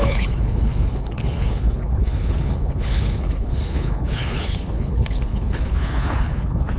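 Splashing and rustling as a blue catfish is pulled from shallow water into dry brush by hand, in several short bursts over a steady low rumble.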